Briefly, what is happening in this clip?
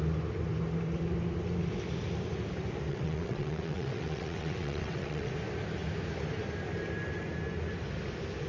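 Distant twin-turboprop Beechcraft B200 King Air droning steadily as it climbs away on a missed approach, under a steady rushing background noise.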